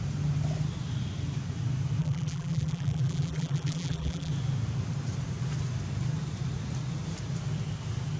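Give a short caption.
Steady low background rumble, with a few faint scattered ticks.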